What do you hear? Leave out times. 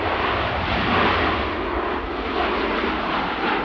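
Airliner's engines passing along the runway.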